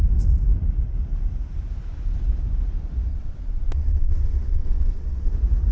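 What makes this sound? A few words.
wind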